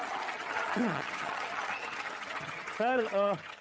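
Studio audience applauding, the clapping thinning out over about three seconds. A brief vocal sound comes about a second in, and a man's voice starts speaking near the end.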